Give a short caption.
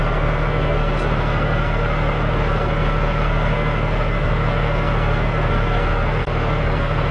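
Fire engine's diesel engine running steadily at idle, a constant low hum and rumble.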